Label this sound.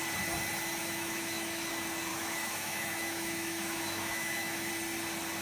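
vacuum cleaner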